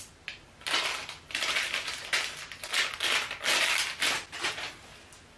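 Clear plastic wrapper crinkling in the hands as it is worked open, in a run of short bursts that stop about four and a half seconds in.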